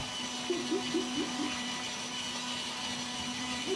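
Motorized toy construction train's small electric motor running with a steady whir as it travels around its track, heard up close from a camera riding on one of its carriages.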